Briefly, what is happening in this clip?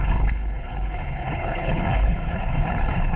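Suzuki DR200's air-cooled single-cylinder four-stroke engine running under way on a dirt trail, its pitch rising and falling with the throttle, over a heavy low rumble.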